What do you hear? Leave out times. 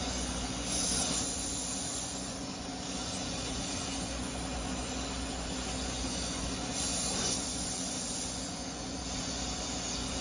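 2000 Amada AP3367V punch-and-laser machine cutting sheet metal.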